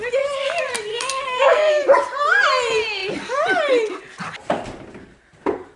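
Golden retrievers whining and howling in excited greeting, the calls sliding up and down in pitch for about four seconds before fading. A short knock comes near the end.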